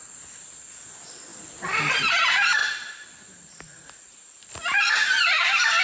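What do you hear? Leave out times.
Monkeys calling in the forest canopy: two bouts of loud, wavering high calls.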